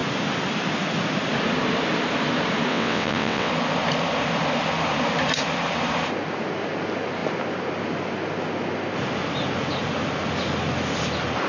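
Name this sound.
running water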